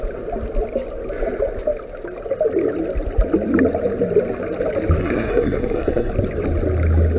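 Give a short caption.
Muffled underwater sound from a camera held under the sea: a steady water rush with gurgling bubbles. A few sharp knocks stand out.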